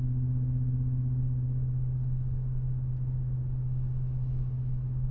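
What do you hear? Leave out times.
Pickup truck's exhaust heard inside the cab at a steady highway cruise: a loud, constant low hum over road noise, with no change in pitch. The exhaust runs nearly straight through a Roush muffler that gives little muffling, so the hum builds up pressure in the cabin.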